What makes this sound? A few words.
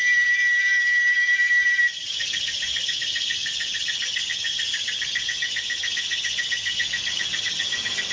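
cricket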